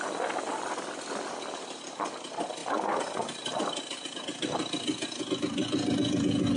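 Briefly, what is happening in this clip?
Vintage Vespa VBB's two-stroke single-cylinder engine idling at a stop with a steady, even pulsing beat.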